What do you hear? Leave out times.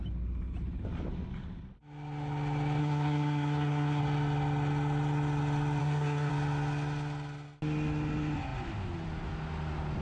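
A small outboard motor drives a dinghy along with wind and water rushing past.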